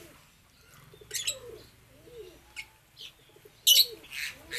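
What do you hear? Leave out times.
Close-up eating sounds: wet lip-smacking and chewing clicks as rice is eaten by hand, in quick irregular runs. Low, repeated cooing calls from a bird sound in the background.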